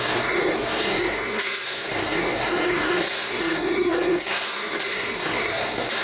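A machine running with a steady hum, with short scraping and knocking noises of work coming and going about once a second.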